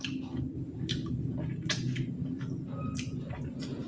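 Close-up eating sounds of chicken feet being chewed and sucked, with sharp wet mouth clicks several times over a steady low hum.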